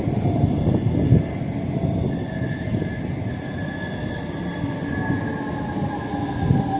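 Double-deck regional passenger train hauled by an electric locomotive rolling past, a steady rumble of wheels on rails. Thin high-pitched tones ride over the rumble from about two seconds in, one of them slowly falling.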